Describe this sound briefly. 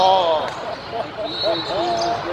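Basketball game in a large, echoing gym: the ball bouncing on the court and sneakers giving short, repeated squeaks, with players and spectators shouting indistinctly throughout.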